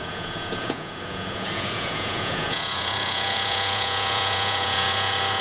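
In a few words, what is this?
milling machine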